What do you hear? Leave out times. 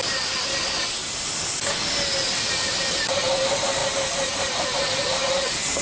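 Angle grinder with a sanding disc running continuously and sanding a wooden board: a steady hiss of abrasive on wood under a motor whine that wavers in pitch.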